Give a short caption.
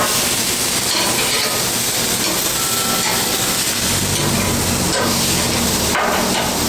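Steaks sizzling on a hot barbecue grill: a steady hiss.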